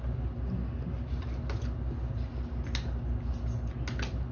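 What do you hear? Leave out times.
Close-up eating and drinking noises: forks clicking and tapping in cup noodle cups, chewing, and a plastic water bottle handled for drinking. The clicks come scattered and irregular.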